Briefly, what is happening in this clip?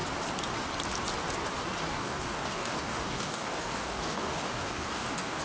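Steady rain: an even hiss with many scattered sharp drop ticks.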